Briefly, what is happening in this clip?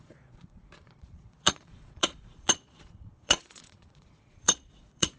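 Hatchet blade chopping into a geode lying on concrete, cracking the rock open.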